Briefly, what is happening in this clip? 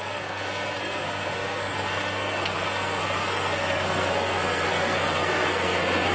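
John Deere 7R 310 tractor's six-cylinder diesel engine working under load as it pulls a tillage implement through the soil. It grows steadily louder as the tractor approaches.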